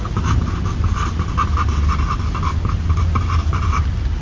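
A pen writing on paper: a quick run of faint, short scratching strokes as a word is handwritten.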